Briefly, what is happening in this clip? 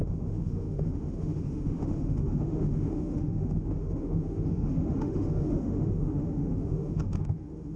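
A mountain bike being ridden along a dirt trail: a steady low rumble of tyres over the ground and wind on the microphone, with a few faint clicks and rattles from the bike.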